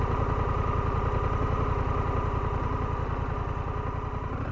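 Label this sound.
motorcycle engine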